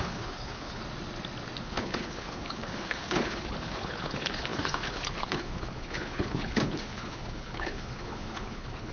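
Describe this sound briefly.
Battered fritters deep-frying in a stainless steel fryer, the oil sizzling steadily.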